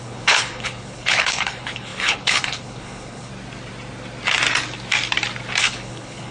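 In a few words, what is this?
bread tearing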